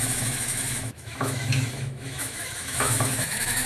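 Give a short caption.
Two small electric toy motors, a LEGO Power Functions motor and a Chinese copy, whining through their gear trains as two LEGO chassis pull against each other on a chain. They start and stop a few times.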